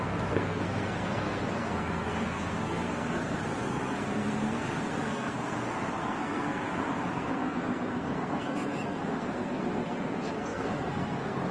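Steady road traffic noise with a vehicle engine running close by, its pitch shifting as it moves off.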